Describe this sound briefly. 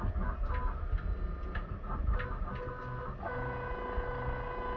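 CNC lathe axis drive motors whining as they move the tool during an automatic tool touch-off cycle. First comes a series of short stop-start moves with clicks.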